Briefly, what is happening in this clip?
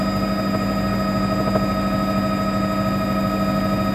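Steady mechanical drone of a helicopter: a low hum with several fixed higher tones over an even rushing haze, unchanging throughout.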